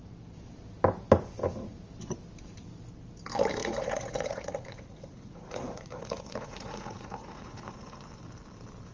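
Carbonated water poured from a bottle into a glass of dark cola syrup, splashing and ringing in the glass as it fills. It pours in two spells, the second raising a foaming head that fizzes on afterwards. A few sharp knocks come first, about half a second in.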